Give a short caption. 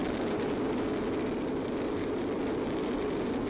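Bobby-Car ride-on toy car rolling fast down an asphalt road: a loud, steady rolling noise of its wheels on the tarmac.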